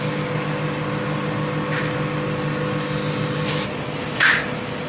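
Microwave oven running with a steady hum while porridge cooks inside, with a brief sharp noise about four and a half seconds in.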